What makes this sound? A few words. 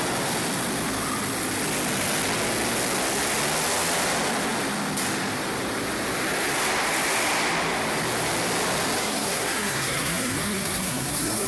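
pit bike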